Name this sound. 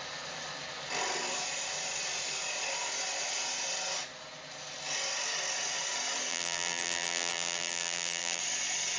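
wood lathe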